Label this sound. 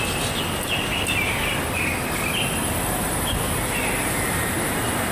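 street ambience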